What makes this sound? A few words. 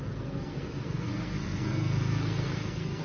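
cardboard box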